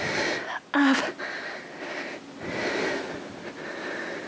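A woman breathing hard from exertion, her breaths swelling and fading in a soft rush, with one short spoken word about a second in.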